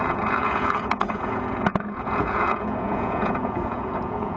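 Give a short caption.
T-72 tank's V-12 diesel engine running steadily, heard from on the tank.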